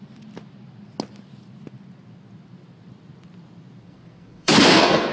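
A single very loud shot from a Smith & Wesson Model 460 revolver firing .460 S&W Magnum rounds, near the end, with its echo dying away over about a second.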